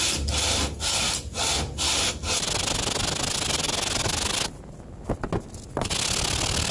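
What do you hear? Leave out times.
Aluminium cylinder head of a Kawasaki FH721D engine rubbed back and forth on wet abrasive paper: rasping lapping strokes that grind the warped head face flat.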